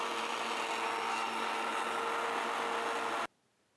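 Electric kitchen blender running steadily, blending yogurt, water and mint into lassi; it cuts off suddenly about three and a half seconds in.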